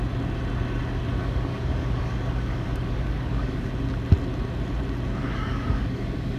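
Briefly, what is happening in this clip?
Steady low rumble of a manifest freight train rolling past out of sight.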